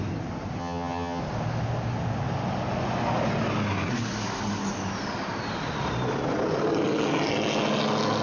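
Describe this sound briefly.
Pickup truck engines running as the trucks drive past one after another, with steady road and traffic noise.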